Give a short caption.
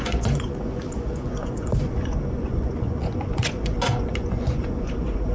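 Steady low hum with a faint held tone, over which several light, sharp clicks and taps fall irregularly.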